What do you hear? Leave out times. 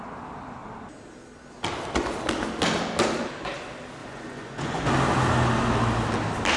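Camcorder handling noise.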